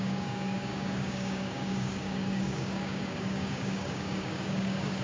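Metro suburban electric train pulling out of an underground platform, its cars gathering speed past the listener, with a steady low hum over the rumble of the moving train.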